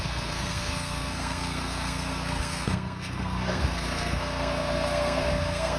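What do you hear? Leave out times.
Pressure washer running with a foam cannon spraying snow foam onto a truck cab: a steady motor drone under the hiss of the spray.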